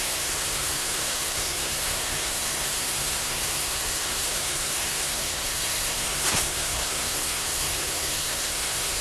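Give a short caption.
Steady hiss from the recording's microphone and noise floor.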